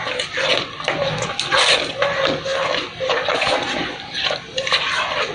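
Thick, sticky cooked purple yam paste (kinampay ube halaya) being stirred in a stainless steel pot: irregular wet scraping and smacking strokes from the spoon and paste, with the occasional click of the spoon on the pot. The paste has cooked down almost to its finished, jam-like state.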